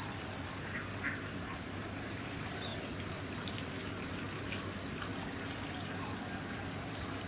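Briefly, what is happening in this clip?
Steady, high-pitched chorus of insects, an unbroken drone that neither rises nor fades.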